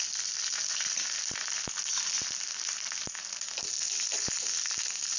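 Tempering in hot oil in a small pan: mustard seeds, urad dal, dried red chillies and curry leaves sizzling steadily, with about seven sharp pops scattered through the middle of it.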